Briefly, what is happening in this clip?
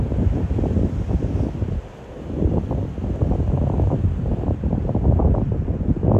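Ocean surf washing up a beach, a steady rushing wash.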